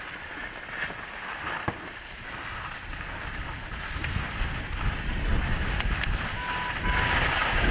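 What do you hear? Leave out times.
Skis and a rescue toboggan hissing and scraping over packed snow at speed.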